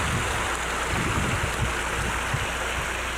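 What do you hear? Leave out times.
Steady rush of a shallow river running over stones, with gusts of wind buffeting the microphone.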